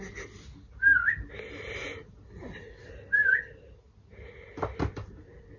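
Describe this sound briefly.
Alaskan malamute whining.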